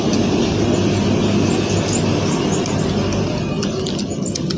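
Steady low outdoor background rumble, fading slightly toward the end, with a few faint ticks.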